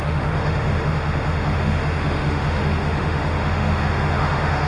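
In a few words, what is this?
car engine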